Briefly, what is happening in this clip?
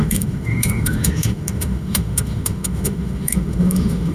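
Scattered small clicks and scrapes of a craft knife cutting plastic binding strips and knocking against bonsai wire wrapped around a ficus bonsai's roots, over a steady low hum.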